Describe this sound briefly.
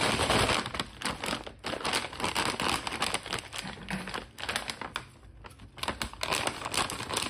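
Plastic crisp and snack packets crinkling and crackling as a hand picks them up and moves them about, in irregular bursts.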